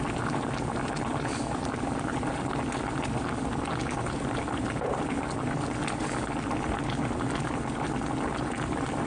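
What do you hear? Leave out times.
Water at a rolling boil in a stainless steel pot of corn cob pieces, a steady bubbling crackle.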